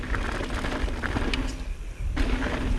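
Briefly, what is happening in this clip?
Mountain bike riding fast down a rocky, gravelly dirt trail: tyres crunching over gravel and rock with steady clicking and rattling from the bike, over a low rumble of wind on the microphone.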